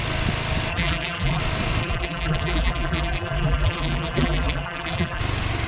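Small motor scooter engine running steadily at low riding speed, heard as a continuous low rumble.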